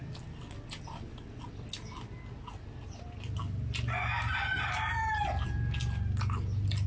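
Close-up chewing of fried spring rolls, heard as a run of short mouth clicks over a low steady hum. About four seconds in, a rooster crows for about a second and a half, its call falling away at the end.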